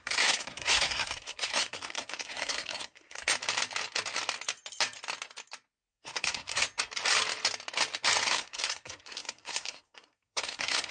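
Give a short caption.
A pile of old metal keys, ornate bit keys, cylinder keys and key rings, clinking and jangling against each other and the metal cash box as a hand rummages through them.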